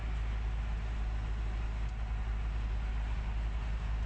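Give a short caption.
Van engine and road noise heard from inside the cabin while driving at a steady speed: a loud, unchanging low rumble with a steady hum.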